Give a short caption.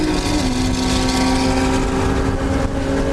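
Porsche 911 SC's air-cooled 3.0-litre flat-six under hard racing acceleration, heard from inside the cabin.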